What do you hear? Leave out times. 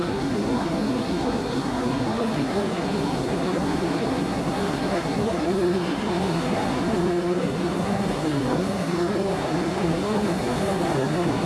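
MTR Metro Cammell electric multiple-unit train running through a station platform, its wheels and motors making a continuous rumble with some wheel squeal.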